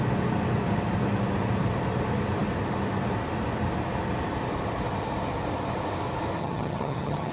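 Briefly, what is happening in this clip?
Car cabin noise while driving: steady engine and road noise. The engine hum fades as the car slows to a stop at a traffic light and idles.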